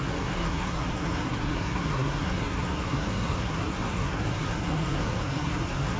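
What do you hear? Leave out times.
Helicopter in flight: a loud, steady engine and rotor drone with a strong low hum that does not change.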